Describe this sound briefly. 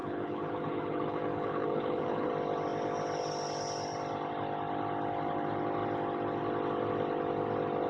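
HiTorque mini mill's end mill cutting aluminium on a finishing pass around the part's outer edge.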